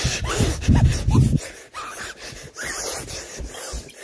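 A person's gasping, breathy vocal noises in the first second and a half, followed by quieter rustling and a few light knocks from a phone being handled.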